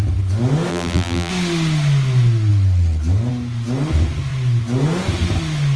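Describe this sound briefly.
Hyundai Accent's four-cylinder engine revved through an aftermarket catback exhaust. There are a couple of longer revs early.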